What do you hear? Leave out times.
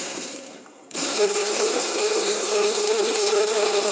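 Kid's electric ride-on motorcycle's drive motor spinning the raised wheel, in two runs.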